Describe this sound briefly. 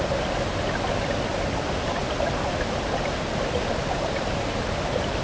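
Steady, muffled hiss of flowing river water heard underwater through a GoPro's sealed housing.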